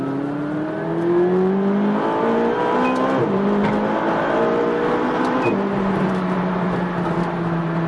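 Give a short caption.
McLaren 570GT's twin-turbo V8 heard from inside the cabin under hard acceleration.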